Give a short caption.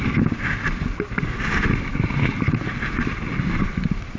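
Sea kayak being paddled through choppy water: the paddle blades dip and splash on alternate sides stroke after stroke, and water slaps and gurgles against the hull.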